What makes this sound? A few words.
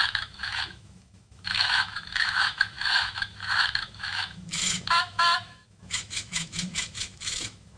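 robot motor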